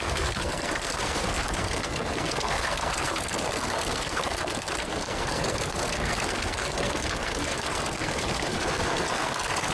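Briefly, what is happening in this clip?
A boatload of freshly caught fish flapping and slapping against the boat's floor and each other, a dense, steady patter like heavy rain, with water splashing.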